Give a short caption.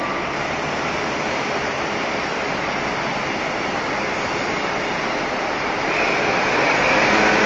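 Two V100 diesel locomotives running as they approach slowly with a work train.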